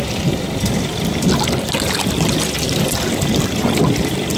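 Water lapping and sloshing at the surface over a low steady rumble, with a few small splashes, the loudest about four seconds in.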